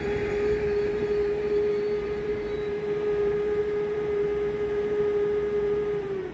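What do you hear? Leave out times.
A Caltrain train passing close by, its wheels and cars rumbling and clattering over the rails.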